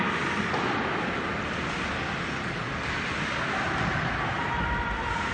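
Ice hockey game in an indoor rink: a steady wash of noise from skates on the ice and play, with faint distant shouts.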